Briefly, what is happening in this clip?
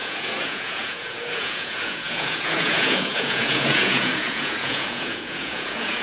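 Slot car running laps at speed: the whine of its small electric motor and the rush of the car in the slot swell and fall as it speeds up and slows for corners. The car carries extra noise that the driver puts down to resonance from the body sitting loose on the chassis.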